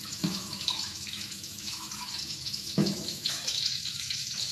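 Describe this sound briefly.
Kitchen tap water running into a steel sink as hands are washed under it, a steady splashing hiss.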